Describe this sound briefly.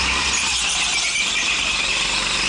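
Go-kart heard from onboard while lapping, with tyres squealing on the smooth concrete through the corners over the kart's engine running under throttle.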